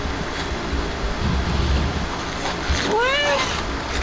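A cat's single short meow about three seconds in, rising in pitch and then levelling off.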